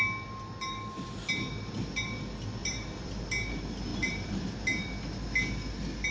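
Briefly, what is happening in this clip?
Loaded coal train passing close by behind EMD SD40-2 diesel locomotives, whose 16-cylinder two-stroke engines rumble as they go past.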